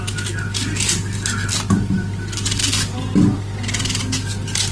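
Kitchen knife cutting through raw pumpkin chunks over a stainless steel pot: a few short, crisp cuts and clicks at irregular intervals.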